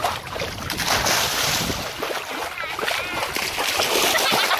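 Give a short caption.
Swimming-pool water splashing and sloshing as people move in it.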